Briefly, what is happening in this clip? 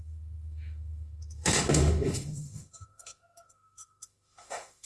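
Hammer blows on steel gear-shift lever parts.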